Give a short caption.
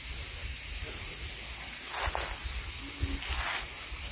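Steady, high-pitched insect chorus from the summer woods.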